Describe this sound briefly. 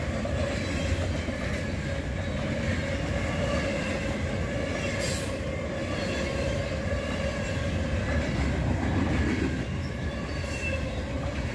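Freight train cars rolling steadily past, steel wheels rumbling on the rails with a steady whining tone over the rumble and a few sharp clicks.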